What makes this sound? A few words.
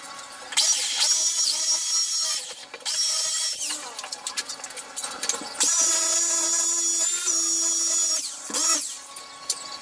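electric drill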